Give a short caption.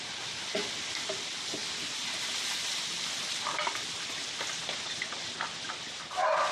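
Scattered clicks and knocks of hard plastic parts being handled as a Poulan Pro PPB100 gas trimmer's fuel tank is worked loose from the engine and carburetor, over a faint steady hiss.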